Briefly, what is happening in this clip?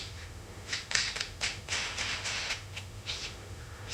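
Metal heating die being fitted onto the heating plate of an 800-watt pipe fusion welder.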